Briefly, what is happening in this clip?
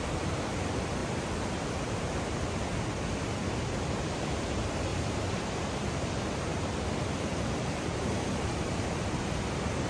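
Class 6 whitewater rapids of the Niagara River rushing: a dense, steady noise of churning water with no let-up.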